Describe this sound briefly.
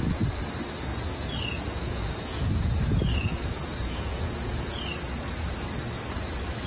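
Chorus of cicadas droning steadily and continuously at a high pitch.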